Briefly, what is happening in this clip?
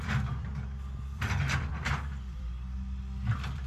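L&T-Komatsu PC200 hydraulic excavator's diesel engine running steadily under digging load while its bucket teeth scrape and grind against rock and soil in a series of short crunching scrapes.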